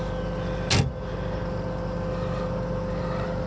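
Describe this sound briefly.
Steady hum of running pond equipment.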